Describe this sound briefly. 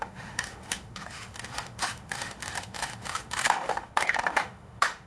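Plastic toy knife sawing through toy fruit halves held together by hook-and-loop patches.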